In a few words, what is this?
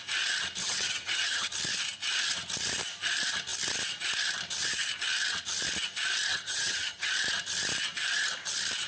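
hand saw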